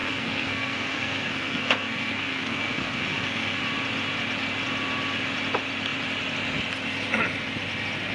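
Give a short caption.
Toyota Sequoia's 4.7-litre V8 idling steadily, with a few light clicks.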